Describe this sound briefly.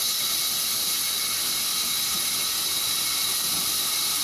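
Large sawmill band saw running and cutting mango wood planks: a loud, steady high-pitched whine over a hiss.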